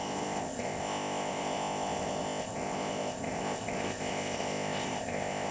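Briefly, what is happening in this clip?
A small engine running steadily.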